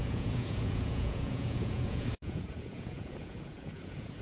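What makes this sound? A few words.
boat engine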